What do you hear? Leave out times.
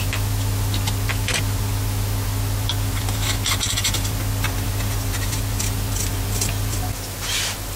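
Small hardware being handled and fitted.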